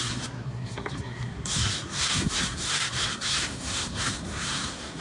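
Stiff-bristled scrub brush scrubbing weathered fence boards in quick back-and-forth strokes, bristles rasping on the wood, with a short pause about half a second in. The brush is working oxalic acid wood brightener into the boards.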